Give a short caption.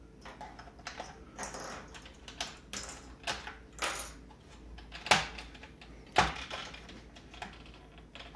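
Scattered plastic clicks, knocks and rattles of an automotive instrument cluster being taken apart by hand: the gauge needles worked loose and the plastic faceplate lifted off the circuit board.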